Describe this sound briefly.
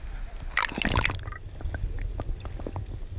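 Sea water splashing and sloshing around a camera at the waterline in breaking surf.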